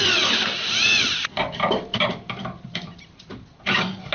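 DeWalt cordless drill running in short trigger pulls: its motor whine rises and falls twice in the first second and a half. It is followed by scattered clicks and knocks as a plastic bracket is handled against the mounting.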